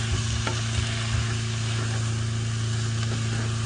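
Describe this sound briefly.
Sliced pork sizzling as it fries in a pot with sautéed onion and garlic.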